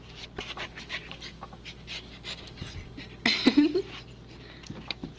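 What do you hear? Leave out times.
Pembroke Welsh Corgi panting close to the microphone as she works at her toy box.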